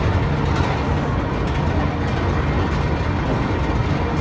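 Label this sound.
roller coaster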